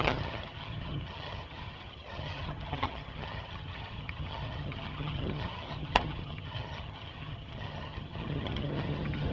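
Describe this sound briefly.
Wind buffeting the microphone as a mountain bike rides fast down a rough dirt trail, with the bike rattling over the bumps.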